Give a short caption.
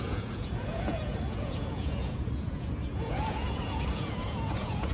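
Traxxas TRX-6 6x6 RC crawler driving over tree roots: its electric motor and drivetrain running at crawling speed while the tyres and chassis knock against the roots.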